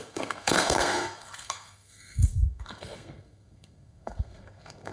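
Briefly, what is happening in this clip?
Hands handling and opening novelty-shaped plastic containers, with irregular bursts of scraping, rustling and clicking.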